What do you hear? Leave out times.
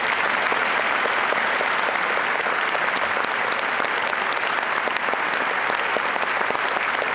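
Large audience applauding.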